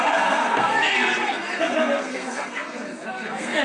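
Overlapping, indistinct chatter of several people talking at once in a room, with no clear words.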